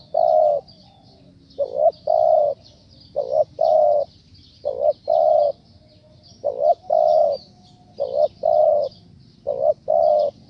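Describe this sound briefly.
Spotted dove cooing.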